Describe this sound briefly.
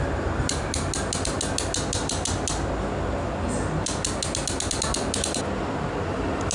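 Ratchet pawls of a White Industries Tracker rear cassette hub clicking as the hub freewheels.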